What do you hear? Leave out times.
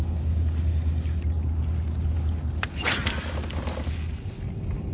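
Steady low rumble aboard a fishing kayak under way on the water.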